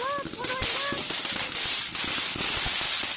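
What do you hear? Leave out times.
Several ground fountain fireworks spraying sparks: a steady loud hiss laced with dense crackling.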